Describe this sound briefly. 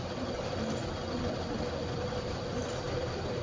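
Steady background noise with a constant hum and a few faint, short clicks.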